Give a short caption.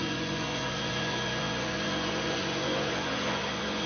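Avant Aurora 90E electric radio-controlled helicopter hovering: a steady whine from its motor and spinning rotors, holding an even pitch.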